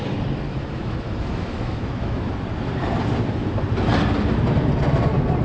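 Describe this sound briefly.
City street ambience: a steady low rumble of traffic and street noise.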